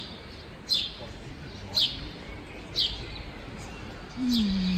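A small bird calling: short, high, downward chirps repeated about once a second. Near the end a low tone slides down in pitch and is the loudest sound.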